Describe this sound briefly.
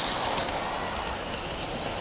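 Garden-scale model train running along its track, heard from a camera riding on it: a steady rattling hiss of wheels and drive on the rails, with scattered sharp ticks.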